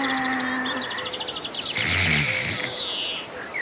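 Layered nature-style soundscape: an insect-like trill pulsing about ten times a second, with chirps and whistling tones that glide down in pitch. A rush of noise comes in about two seconds in and lasts about a second.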